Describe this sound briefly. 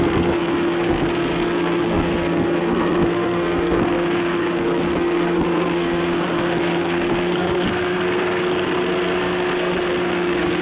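Hovercraft under way, heard from on board: its engine and propeller fan give a loud, steady drone with a constant hum that holds its pitch throughout.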